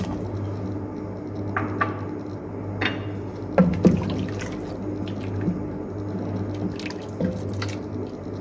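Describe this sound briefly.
Wooden spoon stirring a pot of liquid soup, with wet sloshing and a few short knocks of the spoon against the pot, over a steady low hum.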